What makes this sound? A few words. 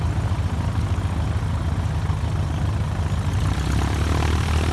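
airplane engine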